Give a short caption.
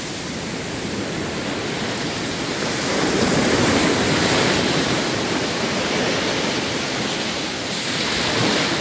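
Pacific surf breaking and washing up a beach.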